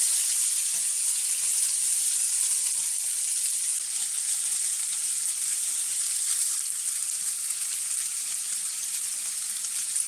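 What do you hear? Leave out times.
Par-boiled potato chunks and sliced onions sizzling in a frying pan, a steady hiss.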